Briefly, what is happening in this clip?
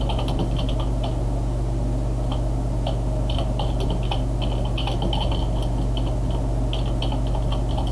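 Computer keyboard being typed on in runs of quick keystrokes with short pauses, over a steady low hum.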